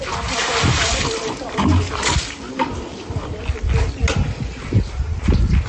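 Water sloshing and splashing from a bucket tipped onto a concrete floor slab, with a dull knock about two seconds in and a sharp click a little past four seconds.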